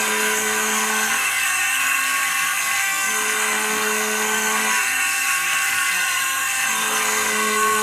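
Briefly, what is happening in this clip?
CNC router spindle and end mill side-milling a 304 stainless steel plate.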